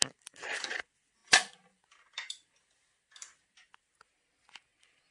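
Handling noise: a string of sharp clicks and knocks with a brief rustle, the loudest knock about a second in, then fainter scattered ticks.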